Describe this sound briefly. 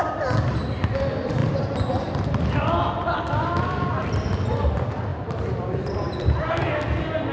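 Indistinct voices and chatter echoing in a large gymnasium, with scattered short knocks and thuds on the hardwood floor.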